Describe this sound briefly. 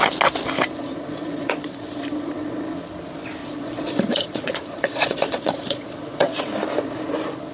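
Plastic sample bottle handled in nitrile-gloved hands: glove and plastic rustling in spells, with a few sharp clicks and taps, over a low steady hum.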